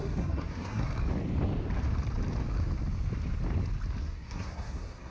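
Wind rushing over an action camera's microphone at speed, with the tyres of a downhill mountain bike rolling over a dirt trail and the bike rattling over bumps.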